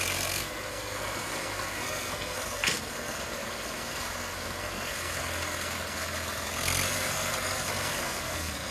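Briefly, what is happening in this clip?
Diesel engine of an ACE Hydra pick-and-carry crane running steadily close by, its note shifting a couple of times, with a higher tone coming and going and two sharp clicks.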